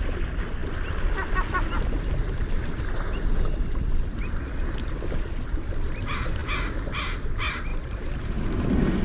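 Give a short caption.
Gulls calling on and off: short runs of laughing calls and high, falling squeals, over a steady low background rumble.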